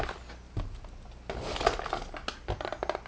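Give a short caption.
Paper shopping bags and clear plastic wrapping crinkling and rustling as boxed cosmetics are handled and unpacked, with now and then a light knock as a box is set down on the table.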